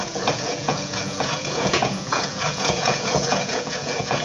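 Spatula scraping and knocking against a non-stick wok as sliced shallots and garlic fry in oil with curry powder: irregular sharp scrapes and clicks, several a second, over a steady sizzle.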